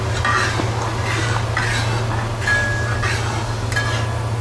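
Spatula stirring thick payasam in a kadai: four faint scraping strokes about a second apart, two with a light metallic clink, over a low steady hum.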